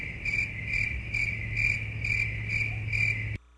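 A cricket chirping steadily, about three short high chirps a second, over a faint low hum; the sound cuts off suddenly near the end.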